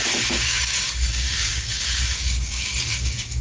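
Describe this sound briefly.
Resin diamond-painting drills rattling in a ribbed plastic drill tray as it is shaken side to side, lining the drills up in its grooves.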